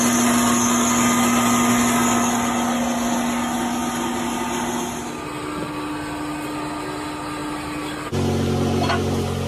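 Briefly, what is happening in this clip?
A metal-cutting band saw running through a steel bar, a steady machine sound. After a short break, electric arc welding crackles irregularly over a steady hum.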